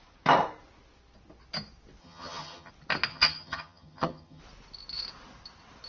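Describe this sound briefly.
Metal machine parts and a hand tool clinking and knocking as a part is unbolted and lifted off a Taig mill's head.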